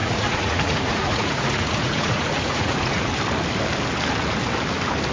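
Small fountain jets splashing steadily into a shallow decorative water channel.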